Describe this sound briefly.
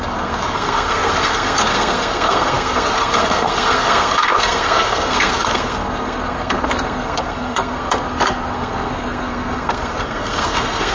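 Massey Ferguson 135's 2.5-litre three-cylinder diesel engine running steadily, with occasional sharp knocks and clatter.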